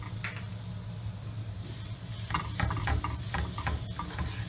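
Steel spoon stirring and scraping shredded coconut and jam around a nonstick kadai. The scrapes and clicks grow frequent from about two and a half seconds in, over a steady low hum.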